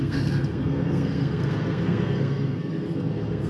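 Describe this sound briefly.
Low, sustained drone of a dramatic film score.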